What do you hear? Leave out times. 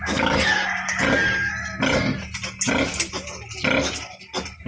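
A sow and her suckling piglets at a nursing: a busy, irregular run of short pig grunts.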